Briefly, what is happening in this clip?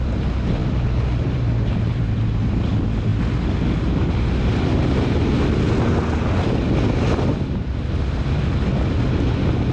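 Wind buffeting the microphone of a camera on a moving vehicle, with the vehicle's engine running steadily underneath.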